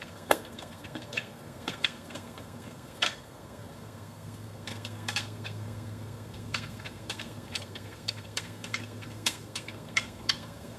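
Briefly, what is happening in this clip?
A ratchet wrench clicking in short irregular runs, with a few louder metal clinks, as the throttle body's mounting nuts are run down onto their studs. A steady low hum underneath.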